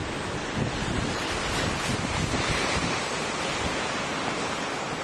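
Wind buffeting the microphone: a steady rushing noise with gusty low rumbles.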